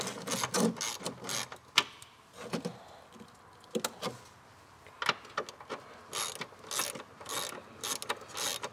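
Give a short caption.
Hand ratchet clicking in long runs of quick strokes as a fastener is turned.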